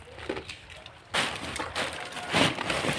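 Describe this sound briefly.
Wet wall putty being mixed by hand in a plastic bucket: squelching and sloshing in two long stretches.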